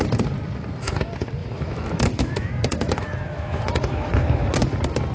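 Fireworks display: many sharp bangs and crackles going off in quick irregular succession over a continuous low rumble of shell bursts.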